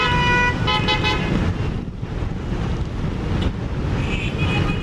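Jammed road traffic: a dense rumble of idling engines with car horns honking over it. There is a long horn blast at the start, a few short toots about half a second in, and a higher-pitched horn sounding in short blasts near the end.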